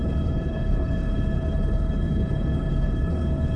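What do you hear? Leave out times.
Helicopter in steady flight: a constant rumble of rotor and engine with a steady high whine over it.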